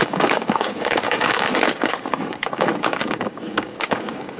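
Plastic snack wrapper crinkling as it is handled, dense for the first couple of seconds, then a few scattered crackles.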